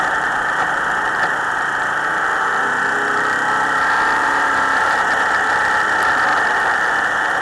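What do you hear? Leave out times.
Dirt modified race car's V8 engine, heard from an onboard camera at racing speed, loud and continuous. The engine pitch rises and falls slightly through the laps.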